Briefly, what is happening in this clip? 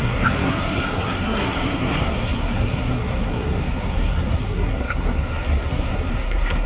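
Steady road noise inside a moving car on a wet road: tyres hissing through water over a low rumble, with a few faint ticks.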